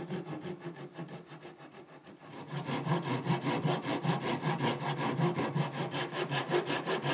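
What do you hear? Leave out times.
Hand saw cutting through a block of wood in rapid back-and-forth strokes.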